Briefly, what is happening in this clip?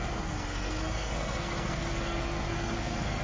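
Diesel engines of a Preet 6049 DI tractor and a JCB 3DX backhoe loader running steadily together as the tractor hauls a loaded trolley through mud, a heavy low rumble.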